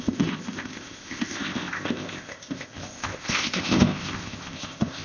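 A Hungarian vizsla nosing through a box of hollow plastic ball-pit balls, setting off irregular clattering and knocking of the balls against each other.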